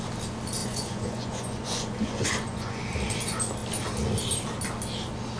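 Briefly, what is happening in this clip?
Two dogs licking and mouthing each other's faces: scattered wet licks and small mouth clicks.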